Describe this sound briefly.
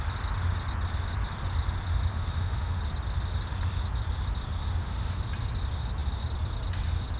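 Evening insect chorus: steady high trilling with a pulsing chirp, over a loud, steady low rumble.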